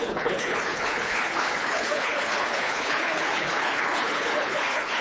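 Live audience applauding steadily after a comedy punchline.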